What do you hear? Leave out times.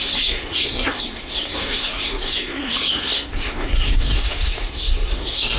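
A flock of sparrows chirping and chattering continuously, many quick overlapping chirps.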